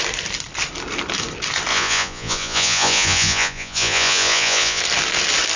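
Crinkling and crackling of thin plastic as a strip of small sealed diamond-painting drill bags is pressed, slid and unfolded by hand on the canvas. The crinkling is loudest in the second half.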